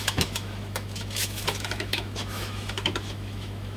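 Scattered light clicks and taps over a steady low electrical hum, with a brief high squeak at the very end.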